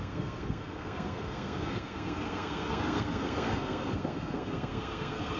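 South Western Railway Class 450 Desiro electric multiple unit running past at close range as it pulls into the platform, a steady rumble of wheels and running gear on the rails.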